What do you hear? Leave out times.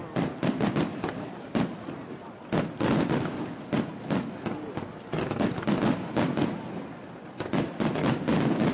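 Aerial fireworks display: shells bursting in a rapid, continuous barrage of sharp bangs and crackles.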